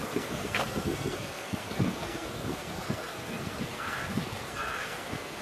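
Wind buffeting an outdoor microphone: a steady hiss with irregular low rumbling gusts, and a brief sharp sound about a second in.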